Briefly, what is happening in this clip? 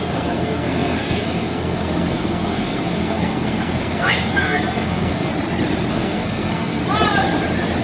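Steady hum of a large metal hall, with a murmur of people in the background.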